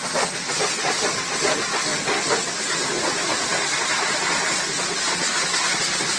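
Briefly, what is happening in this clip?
High-pressure washer wand spraying a car, a steady hiss of water jet and spray with a faint low hum underneath.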